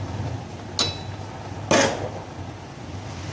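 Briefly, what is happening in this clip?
Utensil knocking against a stainless-steel cooking pot.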